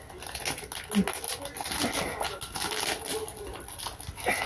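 A small foil toy packet crinkling and tearing as it is pulled open by hand, in irregular soft crackles.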